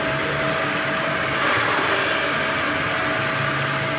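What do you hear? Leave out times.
Ljungby Multidriller four-head paper drilling machine running, with a steady motor hum and a constant whine.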